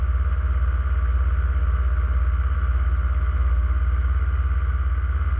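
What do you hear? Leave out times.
Powered paraglider's engine and propeller running steadily in flight, a constant drone with a deep rumble underneath.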